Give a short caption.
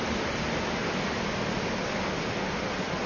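Rain falling steadily, a dense even hiss.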